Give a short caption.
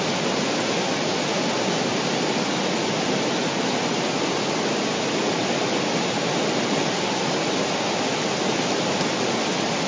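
Waterfall and rocky cascading creek rushing: a steady, even roar of falling water.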